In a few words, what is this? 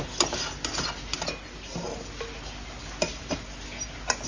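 kitchen utensils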